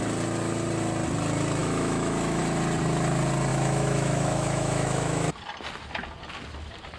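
Riding lawn mower engine running steadily. It cuts off suddenly about five and a half seconds in, leaving a much quieter outdoor background with a few light knocks.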